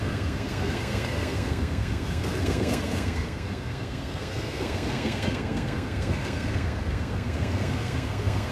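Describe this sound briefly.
Double-stack intermodal freight cars of a CN freight train rolling past at speed: a steady, loud rumble of steel wheels on rail, with a few brief clanks along the way.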